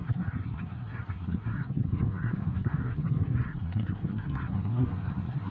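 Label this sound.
duck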